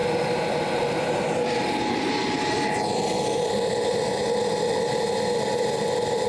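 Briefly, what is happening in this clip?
Saphir-5 auxiliary power unit, a small gas turbine, running with a steady whine over a rushing roar.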